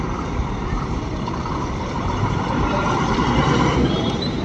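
Diesel engine of a state-transport bus running as the bus pulls away and drives across the yard, growing slightly louder toward about four seconds in. A short, faint high squeal comes near the end.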